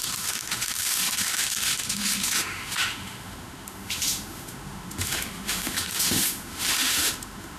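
Plastic packaging crinkling and rustling as it is handled, in a series of short bursts, with one sharp click a little over two and a half seconds in.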